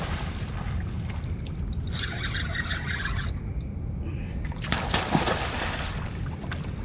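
Fishing reel being cranked in short bursts while a big fish is fought on a heavily bent rod, a rasping whir about one and a half seconds in and again at the end. Under it runs a steady low rumble of wind and water, with a sharp knock or splash about four and a half seconds in.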